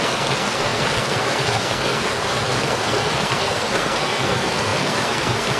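Small mountain stream running over rocks: a steady rush of water.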